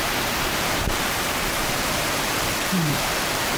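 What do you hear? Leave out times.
Storm rain and wind in a steady rushing noise, broken by three sharp knocks.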